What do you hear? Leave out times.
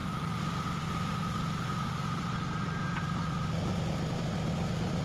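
Sawmill band saw running steadily with a constant hum and a high whine while a plank is fed through the blade.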